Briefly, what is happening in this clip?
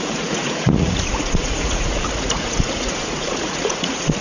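Shallow river current running over rocks, a steady rush of flowing water.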